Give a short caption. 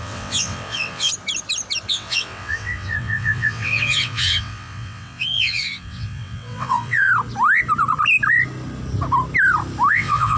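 White-rumped shama (murai batu) singing.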